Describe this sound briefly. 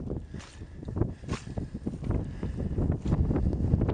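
Wind buffeting the microphone and footsteps brushing through heather.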